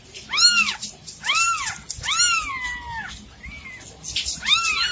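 Newborn kittens mewing: about five high-pitched mews, each rising then falling in pitch, one near the middle drawn out longer.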